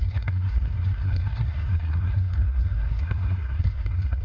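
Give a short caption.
Low rumble of a BMW Z3 on the move, heard from a camera mounted on its front end: engine, road and wind noise with frequent short rattles and knocks from the camera mount.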